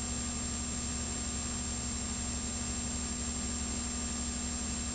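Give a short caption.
Steady electrical hum with even hiss and a faint high whine, with no other sound: the noise floor of a silent film's transfer to video.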